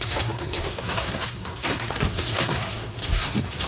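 Labradoodle puppies' claws and paws clicking and scrabbling on a hard plastic play slide: quick, irregular taps.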